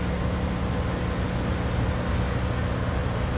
I recorded my air conditioner sound recently. It's one of those thermostat style ones, not the window attachment one. This was recorded right on the vent taking in air as well.
Setup:
Zoom H1 (for stereo sounds)
Rode Videomic NTG (for mono sounds)
ac, air-conditioner, air-conditioning, hum, noise, ventilator